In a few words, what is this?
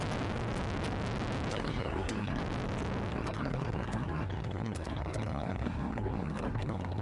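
jet engine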